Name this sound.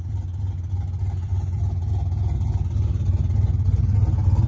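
truck engine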